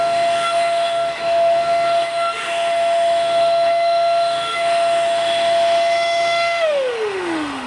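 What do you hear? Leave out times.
A 700 W corded handheld stick vacuum cleaner (Alfawise SV-829) running at full power, its motor a steady high whine, as the floor brush sucks polystyrene dots off a carpet.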